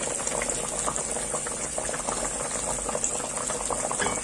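Thickened apricot jam boiling in a pot: a steady, dense bubbling made up of many small pops.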